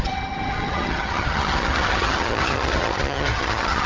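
Chrysler Pacifica's 3.6-litre V6 engine starting on the push button and running at a fast idle, getting somewhat louder about two seconds in.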